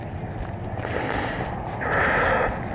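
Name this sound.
breathing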